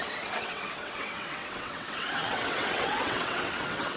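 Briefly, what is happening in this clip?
A pack of Traxxas Slash electric short-course RC trucks racing on dirt, their motors and drivetrains whining up and down in pitch as they accelerate and brake.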